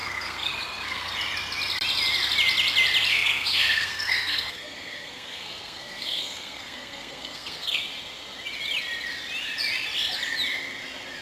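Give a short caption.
Wild songbirds singing and calling, with many short chirps and falling notes overlapping throughout.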